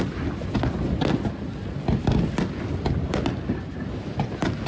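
Aerial fireworks bursting in a quick, irregular string of sharp bangs, about eleven in five seconds, over a low rumble.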